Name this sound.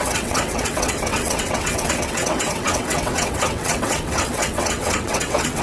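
clock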